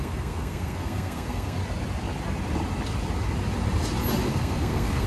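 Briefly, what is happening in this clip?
Steady low rumble of heavy diesel machinery: a tracked hydraulic excavator working beside a dump truck.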